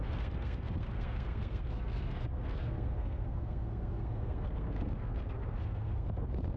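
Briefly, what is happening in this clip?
Motorcycle engine running at a steady cruise, with heavy wind buffeting on the microphone that swells in gusts.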